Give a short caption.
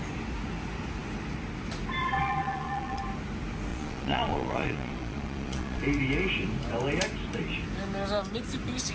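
Steady low rumble of an LA Metro P3010 light rail car's motors and wheels on the rails, heard from inside the car as it runs into a station.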